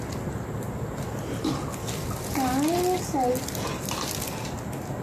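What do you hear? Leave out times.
A doll being dipped and moved in a tall plastic tube of water.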